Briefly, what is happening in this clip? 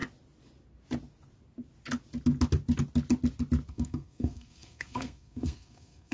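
Clear jelly slime being kneaded and squeezed by hand, giving quick wet clicking and popping sounds.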